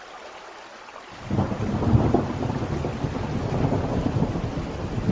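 Thunderstorm: a faint hiss of rain, then a long low rumble of thunder swells in about one and a half seconds in and keeps rolling.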